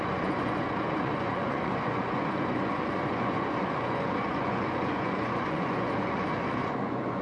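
Axelson 14 x 30 inch geared-head lathe running steadily, its headstock gears giving a loud, even mechanical noise with many steady tones. A little over six and a half seconds in, the higher part of the sound drops slightly.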